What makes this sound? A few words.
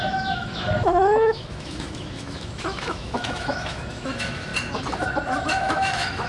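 rooster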